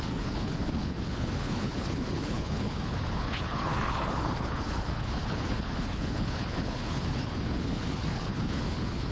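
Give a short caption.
Heavy wind buffeting on the microphone of a camera riding on a moving car, over steady road noise from the tyres on a wet road.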